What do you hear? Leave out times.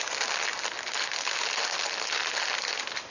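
Clear plastic packaging bag crinkling as it is handled and turned over.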